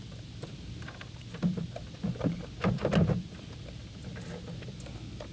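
Plastic knocks and clicks as a T9 keypad is fitted and seated into an ATM's keypad opening, a short cluster in the middle with the loudest knock about two and a half seconds in, over a faint steady hum.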